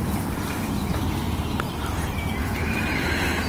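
Wild boar grunting low while rooting and foraging in the forest litter, with a few faint clicks of twigs underfoot.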